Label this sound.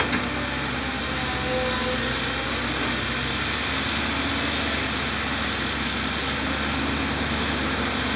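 excavator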